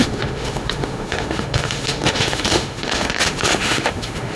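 Vellum envelope crinkling and rustling as it is handled and opened by hand: a run of small irregular crackles.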